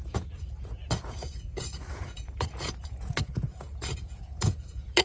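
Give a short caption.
Small hard stones clicking and clinking against one another in irregular taps as rough mined gem material is handled and picked through.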